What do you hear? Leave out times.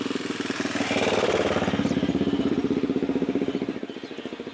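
Ferry's diesel engine idling at the landing with a steady rapid throb.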